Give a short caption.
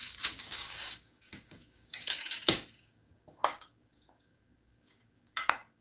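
Pepper grinder being twisted.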